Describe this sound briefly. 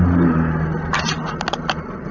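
Steady engine and road noise heard inside a moving car through a dashcam microphone.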